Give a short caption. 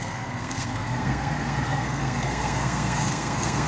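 Farm tractor's diesel engine running steadily under load as it pulls a spring-tine stubble cultivator through wheat stubble. The sound grows louder as the tractor works close by.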